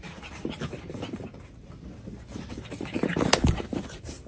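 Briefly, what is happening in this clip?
Pug panting hard as it runs about.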